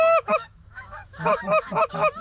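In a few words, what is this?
goose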